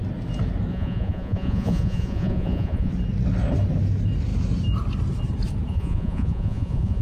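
Low, steady rumble of a car rolling slowly, heard from inside the cabin, with a faint high beep repeating about twice a second, like a forklift's backup alarm, and a brief knock about one and a half seconds in.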